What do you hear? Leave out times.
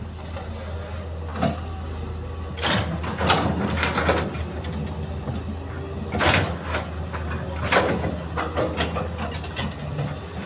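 Hitachi hydraulic excavator's diesel engine running steadily under load while it digs and loads a dump truck, with irregular clanks, scrapes and rushes of soil from the bucket biting into the bank and earth dropping into the steel truck bed.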